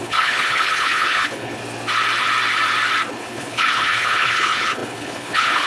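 Die-sinking EDM machine cutting under dielectric oil, a crackling hiss of sparks in bursts of about a second, each cut off by a short lull roughly every second and a half. The lulls are the electrode retracting at the end of each work cycle to pump fresh fluid into the cut. This is a high-power roughing cut with the flush running.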